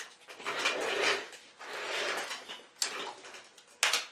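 Hands moving a laptop logic board and tools about on a workbench: a few rustling, scraping swells and two sharp knocks, one about three seconds in and a louder one near the end.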